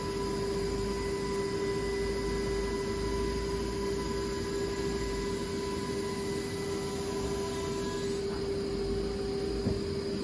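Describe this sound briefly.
CNC wood router machinery running: a steady high tone over a dense, even mechanical noise.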